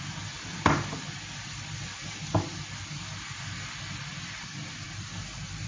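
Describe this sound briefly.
Hands mixing flour, semolina and warm water into a dough in a glazed clay bowl: a soft, steady rustling hiss.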